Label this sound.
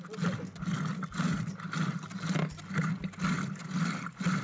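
butter churn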